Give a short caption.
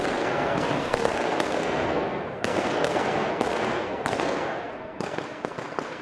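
Consumer aerial fireworks launching and bursting one after another in a steady volley.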